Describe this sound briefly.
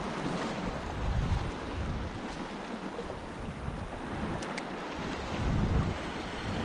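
Wind buffeting the microphone over small sea waves lapping in shallow water.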